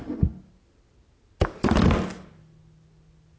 Sound effects > Objects / House appliances
250726 - Vacuum cleaner - Philips PowerPro 7000 series - inserting dust bucket
cleaner, Powerpro-7000-series, Tascam